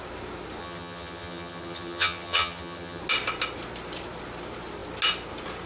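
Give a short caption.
A silicone spatula scraping and knocking against a mixing bowl as sticky, risen bread dough is worked out of it onto a foil-lined baking sheet: scattered short clicks and light knocks.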